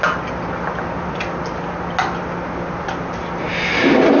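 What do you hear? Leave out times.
Tableware handled on a table.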